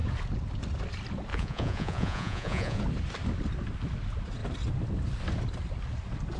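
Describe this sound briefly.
Small motor fishing boat at sea.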